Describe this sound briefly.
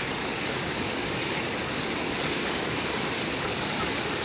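Fast-flowing Spiti River rushing steadily, a strong current of snow-fed water.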